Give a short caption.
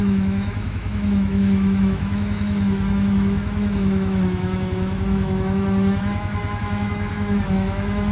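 Self-propelled forage harvester chopping hay, its engine and cutterhead running under load as a steady droning hum.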